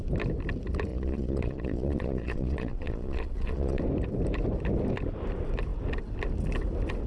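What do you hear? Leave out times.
Running footsteps of an airsoft player over rubble and dry grass: a quick, steady beat of footfalls with gear rattling, over a heavy low rumble.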